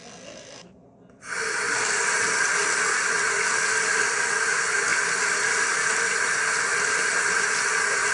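Bathroom tap turned on about a second in, water running steadily into the sink.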